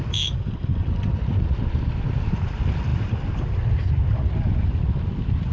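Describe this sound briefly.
Twin Mercury outboard motors running at slow trolling speed, mixed with wind on the microphone and water washing along the hull, with a few short sharp clicks scattered through.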